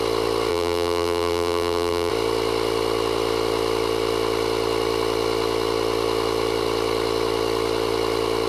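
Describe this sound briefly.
Small 12-volt air compressor built into a JFEGWO 6000A jump starter running steadily with a constant drone, pumping up a tire, the pressure slowly climbing.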